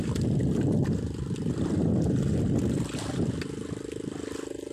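Small engine running steadily, the generator that powers the fishing lights on a neighbouring boat, under an irregular low rumble. From about three seconds in, the engine's fast, even pulsing comes through more clearly.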